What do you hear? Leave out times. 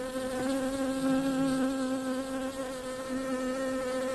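A bee buzzing in flight.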